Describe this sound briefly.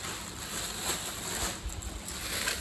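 Thin plastic grocery bags rustling and crinkling in irregular bursts as they are handled and moved.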